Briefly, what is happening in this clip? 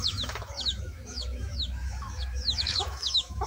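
Young backyard chickens vocalizing.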